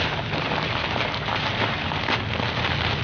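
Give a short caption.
Steady rain pattering, with irregular louder drips and crackling drops among it.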